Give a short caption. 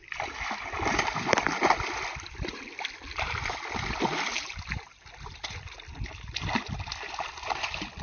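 A hooked fish thrashing and splashing at the water's surface as it is played on a fishing rod, with irregular bursts of splashing and sloshing water that swell and fade.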